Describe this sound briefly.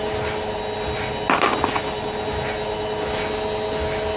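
Steady electrical hum with a few sharp metallic clicks, four in all, as steel nails and screws knock together while they are picked out of a pile by hand.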